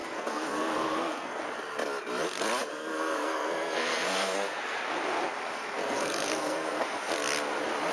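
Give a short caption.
Dirt bike engine heard on board while riding a motocross track, its revs rising and falling again and again with throttle and gear changes. Several short, loud noise bursts cut in along the way.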